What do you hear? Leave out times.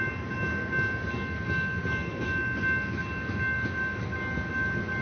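A long freight train's cars rolling past at a level crossing.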